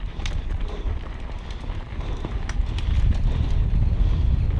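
Wind buffeting an action-camera microphone as a downhill mountain bike rolls down a dirt singletrack, with tyre noise on the dirt and a few sharp clicks and rattles from the bike. The wind rumble grows louder in the second half as the bike picks up speed.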